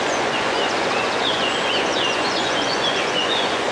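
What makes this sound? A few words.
stream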